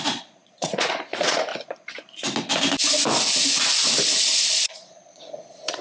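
Kitchen clatter of a blender jug and utensils being handled, then a blender running loud and steady for about two seconds, blending frozen banana for a smoothie, and cutting off abruptly.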